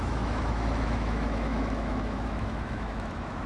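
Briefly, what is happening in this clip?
Heavy trucks passing close on a wet road.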